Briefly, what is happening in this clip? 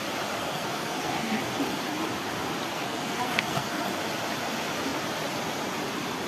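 Shallow river rushing over rocks, a steady, even wash of water.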